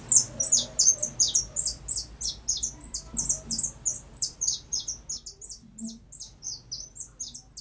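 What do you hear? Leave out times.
Caged jilguero (finch) singing.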